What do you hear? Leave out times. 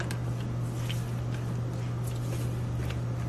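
A steady low hum throughout, with faint scattered clicks and scrapes of a wooden spoon stirring candy melts in a metal bowl.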